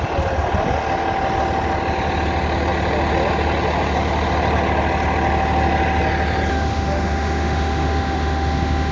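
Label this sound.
fire engine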